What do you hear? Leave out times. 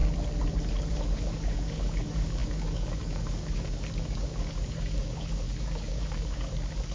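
Shower running: a steady hiss of spraying, pattering water, with a low steady hum beneath it.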